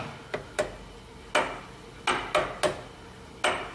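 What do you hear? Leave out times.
A mallet striking the handle of a spanner wrench hooked on a Bridgeport mill's quill nose piece: about a dozen sharp knocks, several in quick runs of three, driving the right-hand-threaded nose piece loose.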